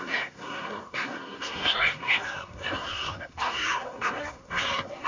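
A litter of six-week-old puppies whining and yipping while they play-bite at trouser legs and boots: a string of short, high, wavering squeals, with a longer one about halfway through.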